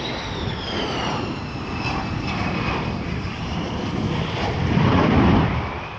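McDonnell Douglas F-15E Strike Eagle on landing approach with its gear down. Its twin Pratt & Whitney F100 turbofans give a high whine that rises slightly and then sinks in pitch as the jet passes, over a jet roar that grows to its loudest about four and a half seconds in and then fades.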